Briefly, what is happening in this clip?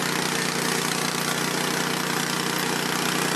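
AL-KO Snowline 760 TE 13 HP petrol snow blower running steadily under load, its auger throwing snow.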